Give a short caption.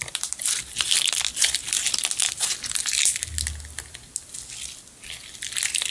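Clear slime loaded with pink glitter being stretched, folded and squeezed by hand.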